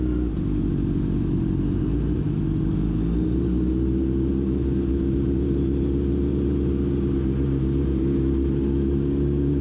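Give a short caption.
Honda CBR1000RR inline-four with an Arrow exhaust, heard from the rider's seat, running at steady riding revs that climb slowly.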